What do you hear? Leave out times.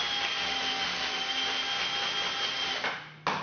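Cordless drill boring a hole into a scooter's add-on battery casing.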